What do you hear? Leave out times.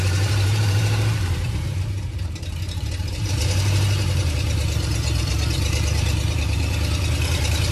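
Freshly rebuilt Ford 360 FE V8 in a Dentside pickup running loudly.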